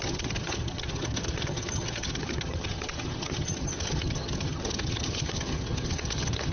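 Open fire of dry leaves and straw burning on a metal sheet, crackling with many sharp, irregular snaps and pops over a steady hiss.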